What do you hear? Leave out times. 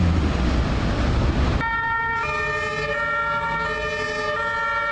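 German fire engines' two-tone Martinshorn sirens.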